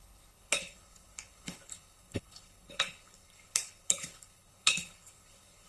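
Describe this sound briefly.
A plastic serving fork stirring ceviche (raw fish, red onion, avocado) in a glass bowl, with irregular clicks and knocks as it hits the glass.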